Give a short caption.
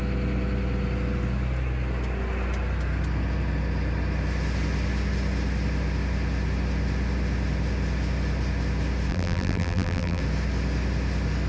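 Tractor's diesel engine running steadily.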